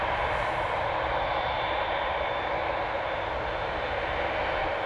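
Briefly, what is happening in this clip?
Boeing 787-9 Dreamliner's GEnx turbofans at taxi power as the jet rolls along the taxiway: a steady jet rush with a faint high whine, even throughout.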